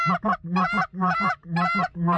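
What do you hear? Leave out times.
Geese honking and clucking: loud, rapid calls overlapping one another throughout.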